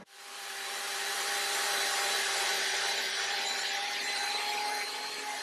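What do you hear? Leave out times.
A sandblaster with a vacuum-shrouded nozzle fires short hissing blasts at a painted pine door panel, about a dozen on-off bursts over a steady machine hum.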